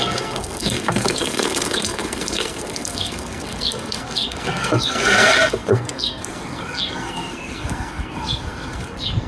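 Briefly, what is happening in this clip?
Outdoor ambience with small birds chirping repeatedly in short, falling calls.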